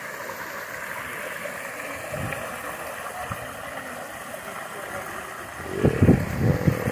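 Steady hiss of running water. About six seconds in there is a short, louder burst of low, muffled sound.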